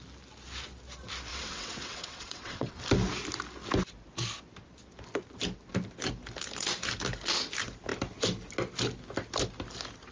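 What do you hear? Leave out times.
Hands squeezing and pressing slime: a run of crackling and squishing, with many sharp popping clicks in the later part.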